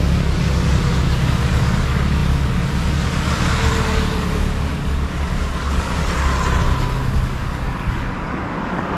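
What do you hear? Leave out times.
Road traffic passing: motor vehicles, a motorcycle among them, drive by one after another, the engine and tyre noise swelling and fading in several waves, with a few faint bird chirps.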